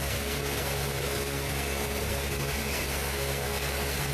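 Steady low hum and hiss at an even level, with a couple of faint clicks near the end.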